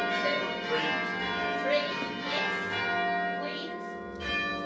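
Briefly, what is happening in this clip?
A ring of six church bells being rung down in peal, struck in quick, close rounds as their swing shortens.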